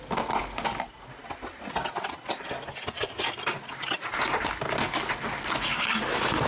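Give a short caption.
Paper packaging and a fold-out instruction leaflet rustling and crinkling as they are handled. The rustling comes in irregular bursts, mixed with light clicks and taps, and pauses briefly a few times.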